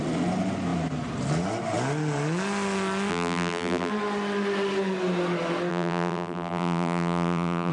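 Vintage open-wheel racing car engine revved in quick blips at the start line, then accelerating away; its pitch steadies and slowly falls as the car draws off.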